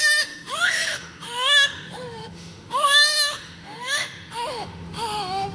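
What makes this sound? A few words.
baby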